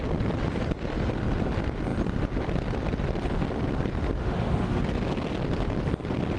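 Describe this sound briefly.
Ducati Monster 696's air-cooled L-twin engine accelerating away through the gears.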